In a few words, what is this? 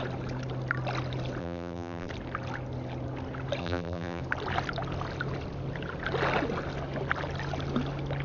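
kayak paddle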